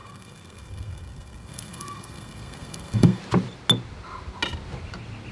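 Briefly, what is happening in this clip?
Chicken feet grilling on a wire rack over a charcoal stove, a faint steady sizzle and crackle.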